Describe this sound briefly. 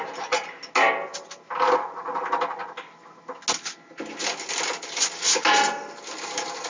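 Steel tool parts clinking and knocking as they are handled and fitted at a metal lathe.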